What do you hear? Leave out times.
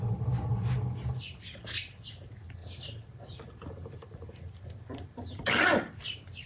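Onions being peeled and cut with a kitchen knife on a wooden board: dry papery skins crackling and tearing, with scattered knife clicks and taps. A steady low hum runs underneath.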